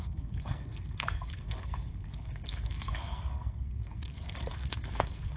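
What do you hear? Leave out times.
Hands squelching and splashing in wet, watery mud, with irregular small slaps and wet clicks as the mud is dug through by hand for fish.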